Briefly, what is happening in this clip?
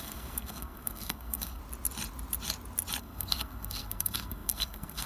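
Hand pin vise with a 0.6 mm drill bit twisted back and forth to drill a small hole in a model building's wall.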